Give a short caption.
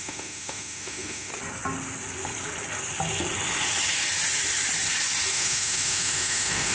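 Sliced fresh mushrooms and garlic frying in butter and olive oil in a cast-iron skillet, a steady sizzle, with the scrape of a wooden spatula stirring them.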